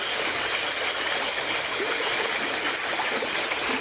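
Floodwater flowing fast and steadily, a loud, even rush of running water.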